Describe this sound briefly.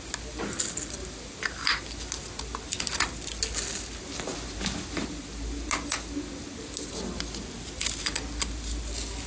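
Sharp clicks and taps of small plastic clay pots being handled and their snap-on lids opened, irregular and spread throughout.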